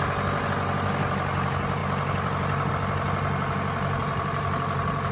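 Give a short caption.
John Deere 6420L loader tractor's four-cylinder diesel engine running steadily at low speed as the tractor is driven slowly, with a steady whine sitting above the low engine note.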